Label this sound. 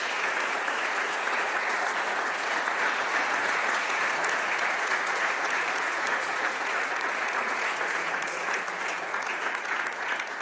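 applause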